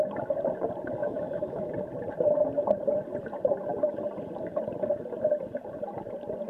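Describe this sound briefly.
Underwater pool noise picked up by a submerged camera.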